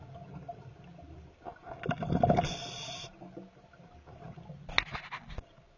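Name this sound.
scuba bubbles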